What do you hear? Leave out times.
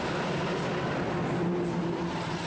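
Heavy road traffic of buses and trucks passing close on a highway, engines running and tyres on the road, growing louder as a bus goes by. Horns toot repeatedly.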